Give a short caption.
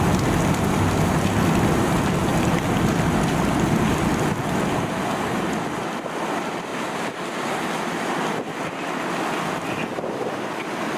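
Steady rushing hiss of water gushing from a sheared fire hydrant.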